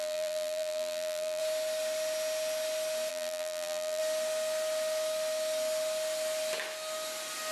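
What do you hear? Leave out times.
Canister vacuum cleaner running: a constant high motor whine over a steady rush of air.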